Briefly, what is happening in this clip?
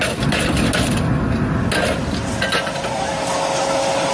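A loud, steady low rumble of running machinery with scattered sharp knocks and clatter.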